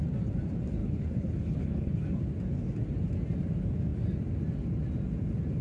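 Steady low rumble of airliner cabin noise, the aircraft's engines running, even and unchanging throughout.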